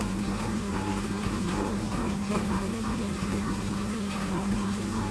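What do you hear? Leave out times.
Steady low electrical hum of running aquarium equipment, with faint irregular ticks over it.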